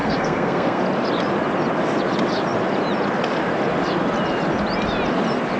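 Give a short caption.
Steady low rushing noise with many short, high bird chirps scattered through it.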